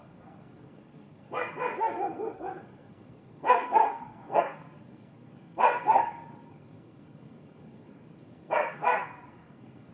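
Dog barking in bouts: a quick run of barks about one and a half seconds in, then groups of two or three barks every two to three seconds.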